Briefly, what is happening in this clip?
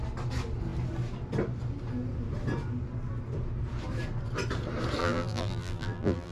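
Handling noise from a plastic action figure and its paper tag being turned over in the hands: scattered light clicks and knocks.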